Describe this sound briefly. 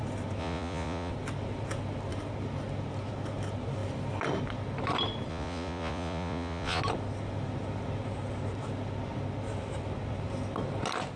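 A small knife carving into a pumpkin.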